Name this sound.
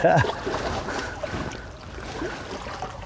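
water splashing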